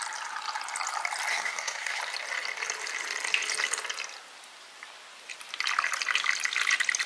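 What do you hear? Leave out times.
A thin stream of water trickling and splashing into a shallow pool of water in a glass terrarium.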